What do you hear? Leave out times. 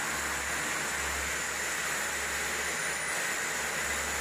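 Electric drill boring a hole through a masonry wall, running continuously under load: a steady high whine over a rough grinding noise that starts suddenly and holds without a pause.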